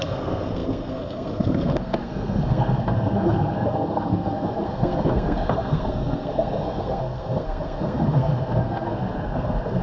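Muffled underwater noise picked up by a dive camera in its housing: uneven low rushing and gurgling of water and a scuba diver's exhaled bubbles, swelling and fading, with a single sharp click about one and a half seconds in.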